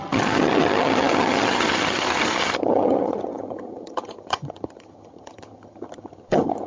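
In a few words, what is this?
rifle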